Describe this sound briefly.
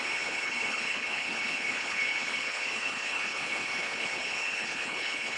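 Twin Rolls-Royce Bristol Viper jet engines of the Aftershock jet fire truck running steadily, a constant rushing roar with a high whine.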